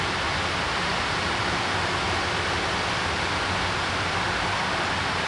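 Steady, even rush of flowing stream water, with no distinct calls or impacts.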